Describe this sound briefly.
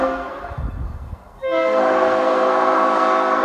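3D-printed five-chime Nathan Airchime P5-style train horn (bells 0, 1, 2, 3 and 5) blowing on 120 psi air, a steady chord of several notes. There are three blasts.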